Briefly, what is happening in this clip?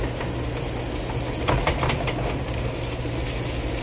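A plastic slotted spatula scraping and tapping lightly around the edge of a pancake in a nonstick frying pan, heard as a few scattered clicks over a steady low hum.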